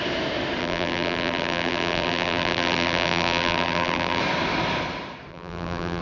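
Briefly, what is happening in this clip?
Airbus A320 jet airliner's CFM56 turbofan engines at close range during landing.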